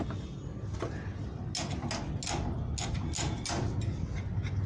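Metal wire-mesh gate rattling and scraping: a single click about a second in, then about six sharp rattles in quick succession.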